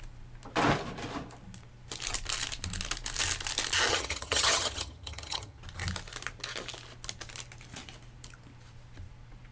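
A sealed box of trading cards is opened by hand and its foil pack wrapper torn and crinkled. The sound is a run of rustling and tearing, loudest about three and a half to four and a half seconds in, then softer crinkles as the cards come out.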